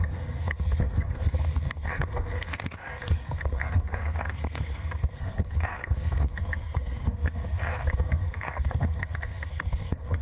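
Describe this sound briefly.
Wind buffeting the microphone of a boat-mounted camera, over the steady rush of water and repeated splashes of spray along a Cherub dinghy's hull as it sails fast downwind.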